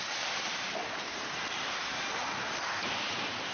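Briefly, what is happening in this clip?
Ice hockey play in an arena.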